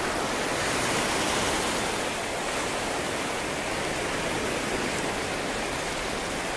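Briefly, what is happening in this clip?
Sea surf.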